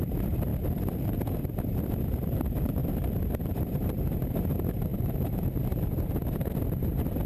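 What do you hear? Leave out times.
Indian motorcycle's V-twin engine running steadily at cruising speed, with wind rushing over the microphone.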